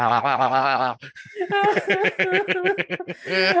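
People laughing hard: a long wavering vocal sound for about the first second, then fast, pulsing laughter.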